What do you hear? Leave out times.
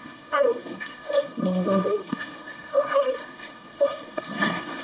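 Small dogs, a toy poodle and a Maltese, vocalising while they play-wrestle.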